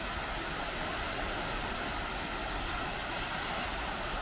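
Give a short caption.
Baltic Sea surf washing steadily onto the beach, with wind rumbling on the microphone.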